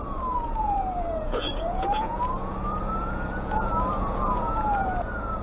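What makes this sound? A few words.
fire truck siren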